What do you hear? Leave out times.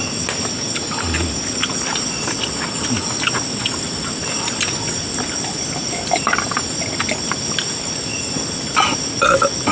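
Steady high chirring of night insects, with scattered small clicks and knocks of plastic plates and cups as people eat by hand.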